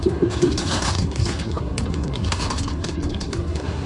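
Plastic candy packaging being handled: faint, irregular clicks and crackles, with a soft murmured voice in the first half second.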